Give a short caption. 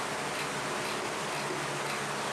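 A whiteboard being wiped with a duster: a few light taps and knocks of the duster against the board over a steady hiss.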